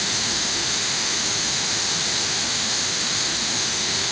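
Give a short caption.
River water pouring over a low concrete weir and churning into the pool below: a steady, even rush of falling water.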